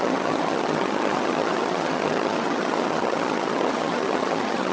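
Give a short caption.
Creek running: a steady rush of flowing water.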